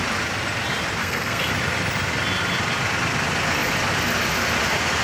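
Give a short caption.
Busy road traffic: buses, cars and motorbikes running and passing in a steady wash of engine and tyre noise, with short horn toots a few times.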